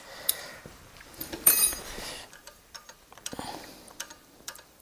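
Light metal clicks and clinks from a wrench working the jam nut loose on a sterndrive's shift cable, with a brief metallic ring about one and a half seconds in.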